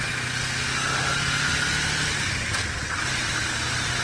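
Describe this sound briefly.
Motorcycle engine running on the move.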